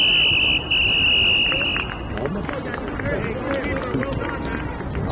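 Referee's whistle blown twice, a short blast then a longer one at a steady high pitch, followed by children's voices calling out.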